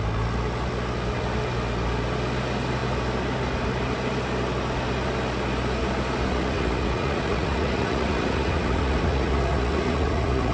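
A large engine running steadily with a low, even hum.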